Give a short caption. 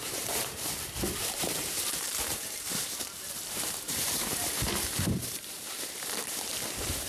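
Plastic bubble wrap crinkling and crackling as it is handled and pulled open by hand, with a few dull thumps of handling in the cardboard box.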